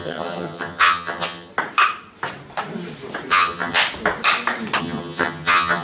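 Table tennis ball clicking back and forth between bats and table in a fast rally, a sharp hit or bounce every fraction of a second with an irregular rhythm.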